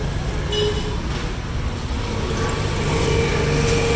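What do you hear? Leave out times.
City street traffic.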